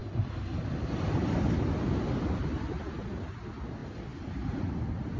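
Sea waves breaking and washing around a rock breakwater, a rushing surf that swells to its loudest about one and a half seconds in, then eases and builds again. Wind buffets the microphone with a low rumble.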